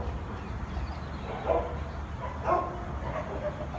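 A dog barking, several short barks spread a second or more apart.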